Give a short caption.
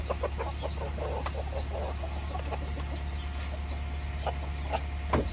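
Chickens clucking now and then over a steady low hum.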